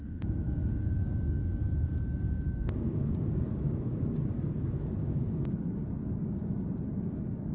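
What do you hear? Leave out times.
Jet airliner cabin noise: a loud, steady low rumble of engines and airflow, jumping in level a few times between clips, with a faint steady high whine in some stretches.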